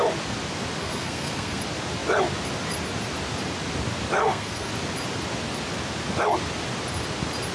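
A dog barking: four single barks, evenly spaced about two seconds apart.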